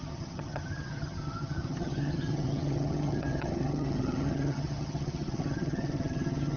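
A motor engine running steadily with a low, pulsing drone that grows louder about one and a half seconds in, with a few sharp clicks in the first half.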